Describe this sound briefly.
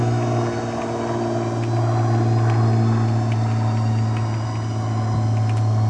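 Drive motor of a bi-fold hangar door running as the door swings down shut, a steady hum with a clear pitch.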